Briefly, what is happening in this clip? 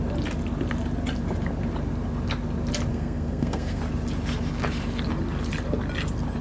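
Close-up eating sounds of people chewing chicken adobo and rice by hand: wet mouth clicks and smacks scattered throughout, over a steady low hum.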